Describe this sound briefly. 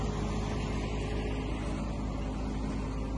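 Massey Ferguson 385 tractor's diesel engine running steadily at working speed, driving a wheat thresher.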